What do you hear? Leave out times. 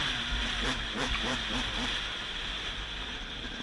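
Dirt bike engine being ridden, its pitch rising and falling with the throttle.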